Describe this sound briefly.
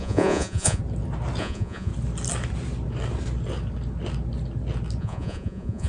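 Biting into a crisp tortilla chip.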